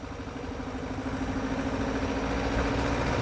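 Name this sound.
car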